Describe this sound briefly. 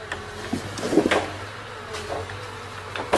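Timber truck's diesel engine running steadily to power its loader crane's hydraulics, with a wavering hydraulic whine and repeated wooden knocks and clunks as logs are handled.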